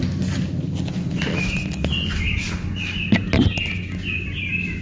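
A bird chirping in a quick run of short, slightly falling notes over a low steady hum, with two sharp knocks about three and a half seconds in.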